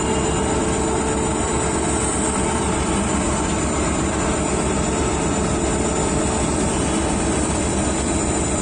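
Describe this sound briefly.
WAP-7 electric locomotive standing with its blowers running: a steady, even rush of air with a faint hum in it, unchanging throughout.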